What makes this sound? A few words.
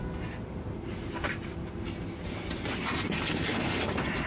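dishes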